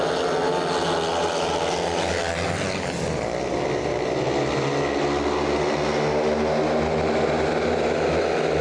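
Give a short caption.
Speedway motorcycles racing: 500 cc single-cylinder methanol-burning engines running hard, their pitch sweeping down and up again over and over as the riders lap the track.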